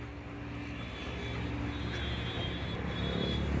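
Low, steady rumble of a motor vehicle engine running, growing gradually louder over the few seconds.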